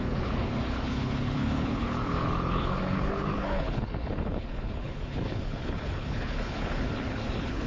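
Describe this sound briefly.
BMW G 310 GS single-cylinder motorcycle engine running under way.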